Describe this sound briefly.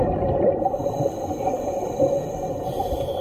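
Muffled underwater sound through a waterproof camera housing.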